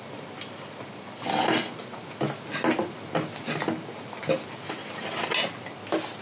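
A metal fork clinking and scraping against a ceramic plate as it cuts through a pancake. From about one and a half seconds in there is a string of short, sharp clicks and scrapes, about ten in all, three of them louder.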